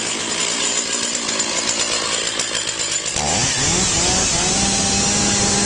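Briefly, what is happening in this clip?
Stihl MS 460 two-stroke chainsaw with a carbide-tipped chain, idling with a fast even patter.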